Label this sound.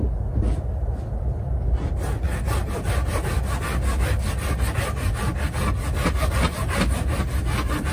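wood sawing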